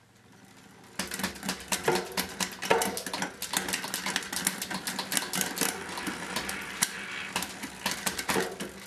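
Bicycle drivetrain running with the rear wheel spinning: the chain runs through a newly fitted Shimano XT M8000 11-speed rear derailleur and over the cassette with a dense clicking rattle. It starts about a second in.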